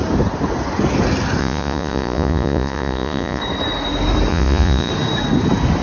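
Riding a motorcycle through city traffic: wind buffets the microphone in a gusty low rumble over engine and road noise, with a stronger gust about three and a half to four and a half seconds in. A thin, steady high whine sets in about three and a half seconds in.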